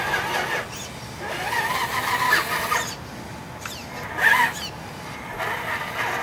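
Tamiya CC01 radio-controlled Wrangler's electric motor and gears whining as it crawls over a dirt mound. The pitch rises and falls with the throttle, and the whine drops away for moments in between.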